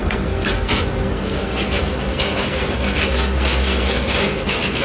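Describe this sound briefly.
Hand-making dumplings: a spoon scraping filling and soft handling of the wrappers.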